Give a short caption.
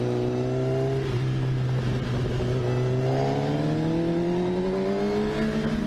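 Sport motorcycle engine heard from on board, its pitch climbing under acceleration and falling as it slows for the bends.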